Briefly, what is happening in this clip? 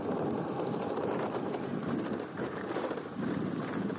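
Wind buffeting the microphone of a moving scooter, over the scooter's running and its tyres on the road, rising and falling in gusts.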